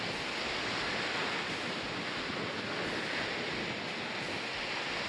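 Steady rush of lake surf breaking on a sandy beach, with strong wind buffeting the microphone in irregular low rumbles.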